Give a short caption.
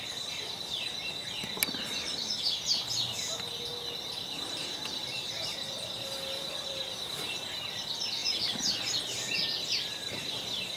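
Dawn birdsong: many small birds chirping and calling in short notes, with a steady high-pitched tone held underneath.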